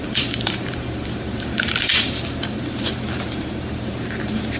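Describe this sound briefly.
Gold rhinestone "bling wrap" ribbon and its packaging being handled and unrolled: faint scattered rustles and light clicks, with a few sharper ticks.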